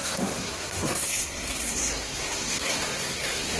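Monkeys eating bananas and moving about: scattered light clicks, rustles and patter, with a faint brief squeak now and then.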